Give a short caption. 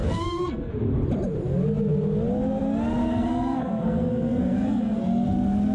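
An FPV racing quadcopter's brushless motors whine in flight, their pitch rising and falling with the throttle.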